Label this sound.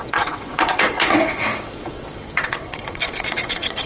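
metal parts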